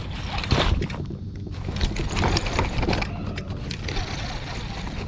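Handling noise from a fishing rod and baitcasting reel in a kayak: a loud knock about half a second in, then scattered irregular clicks and rustles, over a steady low rumble.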